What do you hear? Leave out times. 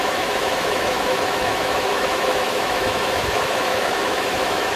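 Steady hum of a running machine: an even hiss with several constant tones under it, not changing in level or pitch.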